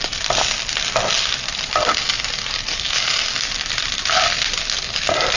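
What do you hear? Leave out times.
Kinche (cracked grain) with scrambled egg sizzling in a frying pan while a metal spoon stirs and scrapes through it in repeated strokes.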